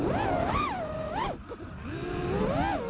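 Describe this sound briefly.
GepRC Mark2 FPV quadcopter's brushless motors and propellers whining as the throttle is worked. The pitch swoops up and down again and again, dropping back briefly several times as the throttle is cut.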